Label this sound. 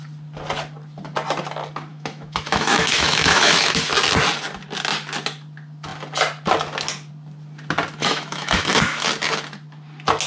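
plastic packaging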